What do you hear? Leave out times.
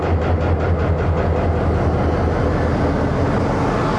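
Diesel locomotive and stainless-steel passenger cars rolling slowly past at close range.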